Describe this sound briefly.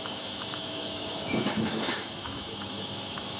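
Kia G4FC 1.6-litre four-cylinder engine turned over on its starter for a compression test on the fourth cylinder.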